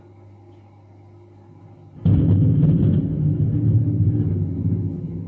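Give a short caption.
Thunderclap.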